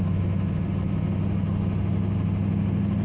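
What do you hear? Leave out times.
Duramax V8 turbodiesel pickup engine running steadily under heavy load, heard from inside the cab while towing a stuck semi truck up a steep grade.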